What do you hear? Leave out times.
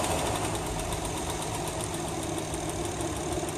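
Honda 3.5-litre V6 engine settling from a light rev to idle, with a rapid, even, really loud ticking from the engine. The cause is unknown to the owner; advice he found online suggests the valves may need adjusting.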